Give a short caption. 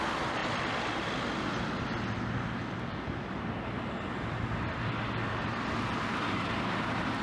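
Airbus A320-214 on final approach, its CFM56 jet engines heard as a steady rushing noise that stays even throughout.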